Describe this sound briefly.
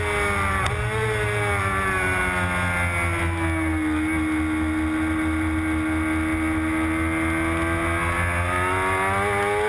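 Motorcycle engine at racing speed, heard from an onboard camera: the revs climb and fall continuously, with several sudden drops in pitch at gear changes.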